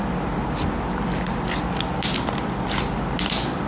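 Thick, bead-filled slime being pressed and squished by hand, giving scattered sharp clicks and pops: a clicky slime. The loudest click comes about two seconds in, with another about a second and a half later.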